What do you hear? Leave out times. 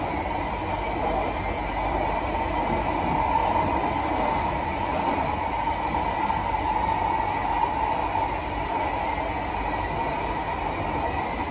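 SMRT C151B metro train running between stations, heard from inside the car: a steady rumble of wheels on rail with the electric traction motors' whine.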